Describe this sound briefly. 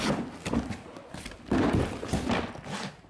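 Cardboard boxes being handled on a concrete floor: a few thumps, with cardboard scraping and rustling between them.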